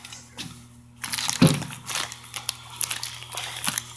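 Plastic wrap on a roll of vinyl crinkling and crackling irregularly as a hand pushes it aside to reach the label, starting about a second in, with one dull thump shortly after.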